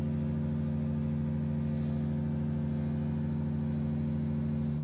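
Royal Caribbean cruise ship's horn sounding one long, loud, deep blast at a steady pitch, cutting off about five seconds in.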